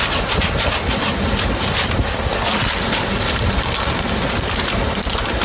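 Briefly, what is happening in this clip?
Instant cold pack being shaken fast to activate it and make it go cold: crinkling plastic and rattling granules as rapid irregular crackles, over the low hum of a car cabin.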